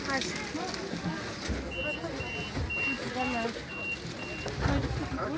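Tram door warning beeper sounding about six short, high beeps, roughly two a second, signalling that the doors are closing, over passengers' chatter and the low rumble of the tram.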